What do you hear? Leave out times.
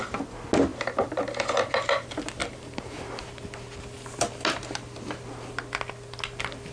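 Handling noises at a worktable.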